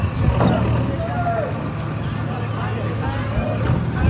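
Indistinct voices of people talking over a steady low motor hum.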